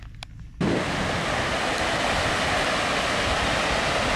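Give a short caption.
A dog licks at a cup with a few faint clicks.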